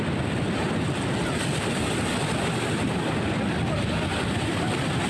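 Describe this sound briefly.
Ocean surf rushing and breaking on the beach, with wind buffeting the microphone in stormy weather: a loud, steady, unbroken roar with a flickering low rumble.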